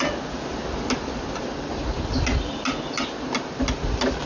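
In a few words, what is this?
clicks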